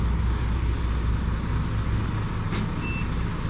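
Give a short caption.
Heavy dump truck's diesel engine running with a steady low rumble.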